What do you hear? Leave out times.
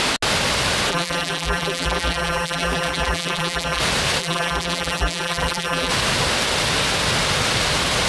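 Waterfall pouring over rock close by.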